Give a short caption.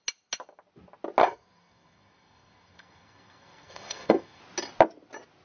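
Metal hand tools (wrenches and sockets) clinking and clanking on the idler arm and steering linkage as they are fitted to its nuts.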